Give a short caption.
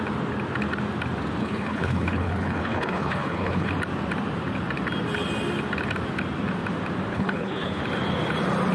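Street traffic going by on a city road: motor scooters and cars passing, a steady mix of engine hum and tyre noise that swells as vehicles come close.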